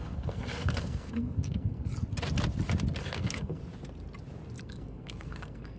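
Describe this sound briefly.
Paper takeout bag rustling and crinkling as a hand rummages inside it.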